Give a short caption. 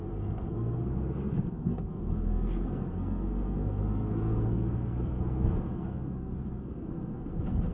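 Delivery van's engine and road noise heard from inside the cab while driving, a steady low rumble that rises and falls slightly with speed, with a few brief knocks.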